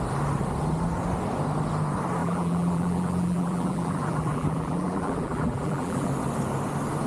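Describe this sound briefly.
Steady city street traffic noise heard from the roof of a car: a continuous rush of car engines and tyres.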